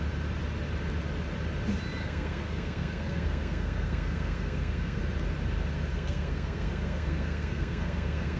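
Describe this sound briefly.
Steady engine and road hum of a bus heard from inside the passenger cabin, a low rumble that holds level throughout.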